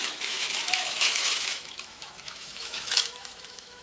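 Thin plastic of a cut-up Pepsi bottle crinkling and crackling in several bursts as hands work its strips, with a few sharp clicks and scissors cutting the plastic near the end.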